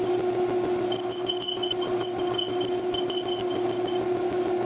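Metal lathe turning a large bolt while a threading insert cuts its threads: a steady machine hum, with a thin high whine from the cut that comes in about a second in and stops about a second before the end.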